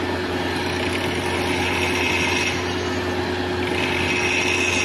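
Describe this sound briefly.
Large engine lathe turning a big steel shaft, the cutting tool giving a steady high-pitched ringing over the machine's running hum.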